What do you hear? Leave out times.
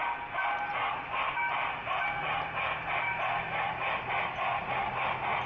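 Model train with an ES44AC diesel locomotive and grain hoppers rolling along the track, heard from a small camera riding on the train: a steady rolling rush with rapid, regular clicks of wheels over rail joints and a low hum underneath.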